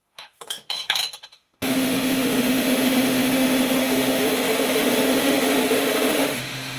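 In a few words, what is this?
lathe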